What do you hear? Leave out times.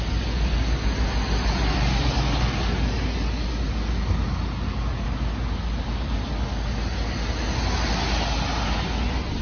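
Road traffic on a rain-soaked street: tyres hiss on the wet road as cars pass in several waves.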